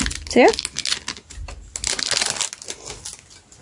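Clear plastic packet of mechanical pencils crinkling as hands handle it, in a few short rustles.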